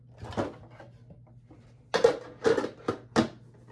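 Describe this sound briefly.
Foil booster packs being handled and shuffled: scattered crinkles and light knocks.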